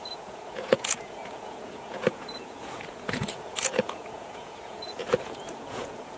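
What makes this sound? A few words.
camera shutter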